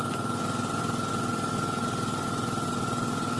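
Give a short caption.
A motor running steadily, with a constant high whine over a fast low rumble.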